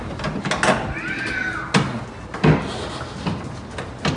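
Plastic clicks and knocks as a Porsche 996 headlight unit is worked loose from its housing in the front wing, the loudest knock a little past halfway. About a second in there is a short high squeak that rises and falls.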